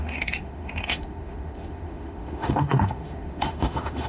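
Small plastic clicks and taps from action figures being handled: a sharp click about a second in, a cluster of clicks near three seconds, and two more near the end.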